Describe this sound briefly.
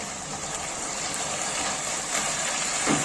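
Chicken and capsicum in a thick sauce sizzling and bubbling in a nonstick pan, with a spatula scraping and knocking against the pan now and then.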